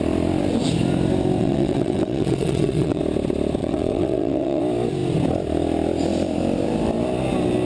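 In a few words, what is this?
dirt bike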